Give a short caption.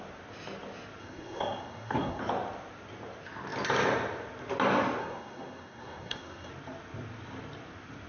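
Irregular light metallic clicks and clinks, about a dozen in all, from hand-tapping a thread into a steel die-holder body held in a bench vise and handling the tap and the part.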